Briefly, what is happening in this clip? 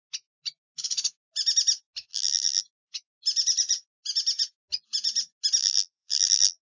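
Yuhina singing.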